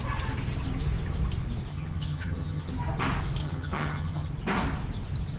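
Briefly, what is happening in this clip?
Chickens clucking faintly in the background over a steady low rumble.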